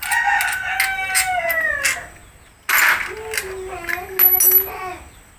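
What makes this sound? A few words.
rooster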